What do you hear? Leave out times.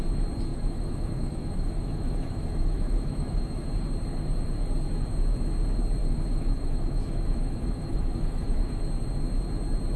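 Indesit front-loading washing machine spinning after the first rinse: the drum turns at speed with a steady deep rumble.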